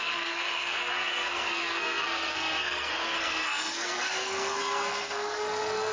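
Handheld circular saw running under load, ripping a long bevel along the edge of a salvaged cypress tabletop: a steady motor whine over the noise of the blade tearing through the wood. The motor's pitch dips and rises again partway through, then starts to fall near the end.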